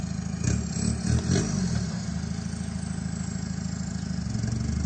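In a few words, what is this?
car engine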